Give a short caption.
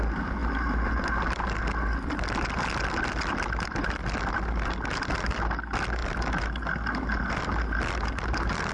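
Wind buffeting a moving action camera's microphone and mountain-bike tyres rolling over dirt singletrack, with constant rattles and knocks as the bike jolts over bumps.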